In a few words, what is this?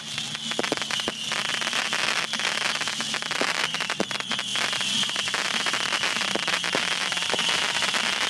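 firework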